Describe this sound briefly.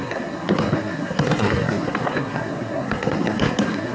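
Fireworks display going off: a continuous stream of bangs and rapid pops over a low rumble.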